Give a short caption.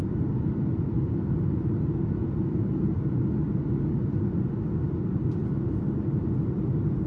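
Steady low rumble of cabin noise inside a Boeing 737-8 MAX airliner on approach, from its CFM LEAP-1B engines and the air rushing past the fuselage.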